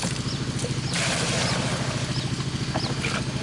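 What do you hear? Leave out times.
A small engine running steadily with an even pulsing beat.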